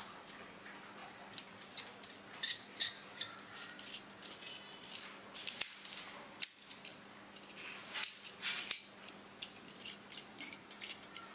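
Aluminium screwgate carabiners clinking and clicking against each other as they are handled, a rapid, irregular run of light metallic ticks and clinks.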